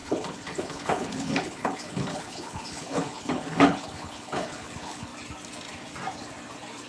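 Water trickling and splashing, with scattered small clicks and one sharper knock about three and a half seconds in.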